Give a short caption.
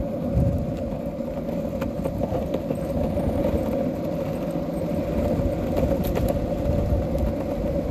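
Longboard wheels rolling over rough asphalt: a steady rumble with a humming tone, broken by occasional clicks.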